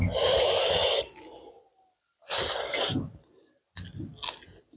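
A woman sneezes loudly, about a second long, and sneezes again about two and a half seconds in, followed by faint chewing sounds near the end.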